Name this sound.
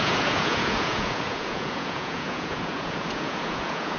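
waterfall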